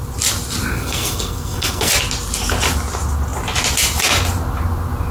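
Paper leaflet rustling and crinkling in the hands as it is handled and unfolded, in several short rustles, the loudest about one and a half and three and a half seconds in.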